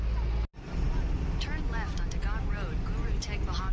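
Tour bus on the move, heard from inside the cabin: a steady low engine and road rumble, broken by a brief cut a little under a second in, with voices chattering over it.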